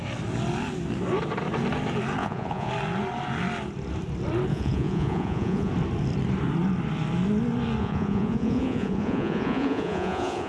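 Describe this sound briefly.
Turbocharged sand buggy engines revving hard under load as the buggies climb a steep sand dune, the pitch rising and falling with the throttle.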